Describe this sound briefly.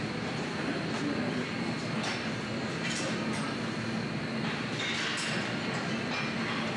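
Busy gym background: a steady din with distant voices, broken by several metal clinks of weights and cable-machine parts.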